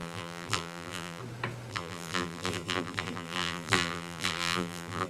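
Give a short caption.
An AR-15 buffer tube being unscrewed by hand from the lower receiver: faint, irregular scraping and small clicks as the tube turns in its threads and the hands grip and reposition on it.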